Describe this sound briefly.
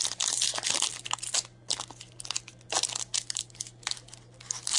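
Wrapper of a hockey card pack being torn open and crinkled by hand. It is a dense crackle in two spells.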